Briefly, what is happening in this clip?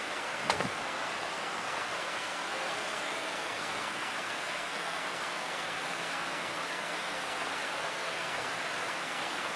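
Steady hiss of a heavy downpour of rain mixed with hail.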